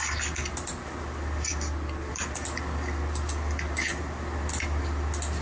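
Scattered light clicks and taps, irregular and a few each second, over a steady low hum.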